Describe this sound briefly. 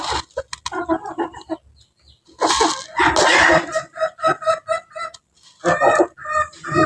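Chickens calling.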